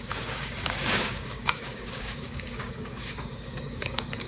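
Seasoning shaken from a packet onto ground turkey in a bowl: a soft rustle about a second in, then a few light ticks.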